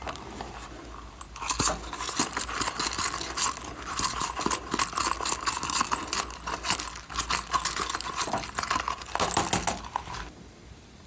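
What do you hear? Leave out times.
Close-up handling of toys and packaging: long stretches of crinkling and scratching with scattered sharp clicks and taps.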